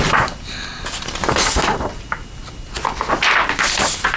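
Paper rustling as the pages of a picture book are handled and turned: a few short rustles, the loudest about three and a half seconds in.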